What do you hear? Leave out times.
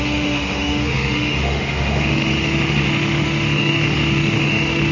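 Vehicle engine running steadily, heard from inside the cab while driving.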